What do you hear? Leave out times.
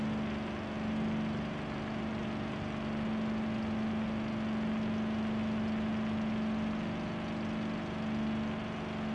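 Supermarine Spitfire's V12 piston engine running steadily at high power through the takeoff roll and climb-out, a loud, unbroken drone heard from the cockpit.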